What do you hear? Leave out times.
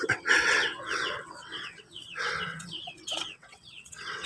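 Chickens clucking and small birds chirping in a busy, irregular run of short calls.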